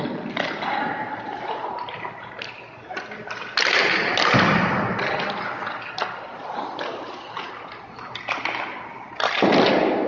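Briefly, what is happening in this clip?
Hockey skates scraping and carving on rink ice in repeated swells that start suddenly and fade, with a few sharp knocks.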